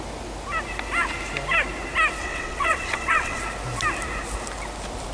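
Wild birds calling: a run of about eight short, hooked calls in quick, uneven succession over about three seconds.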